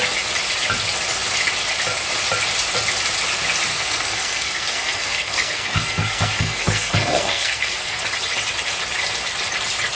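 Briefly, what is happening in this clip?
Chopped okra, tomato and green pepper sizzling steadily in a pot on the stove, a fine continuous crackle.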